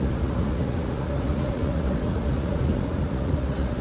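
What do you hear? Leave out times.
MR-63 rubber-tyred subway car running at speed through a tunnel, heard from inside the car: a steady, loud rumble of the tyres and running gear, with a faint motor whine that rises slightly in pitch.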